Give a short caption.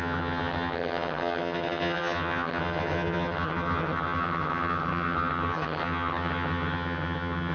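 Motorcycle engine heard from the rider's seat, accelerating and shifting up through the gears several times: the pitch climbs in each gear and drops back at each shift.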